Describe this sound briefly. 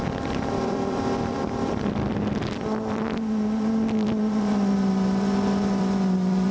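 DJI Phantom 2 quadcopter's motors and propellers humming steadily, heard through the onboard GoPro's microphone.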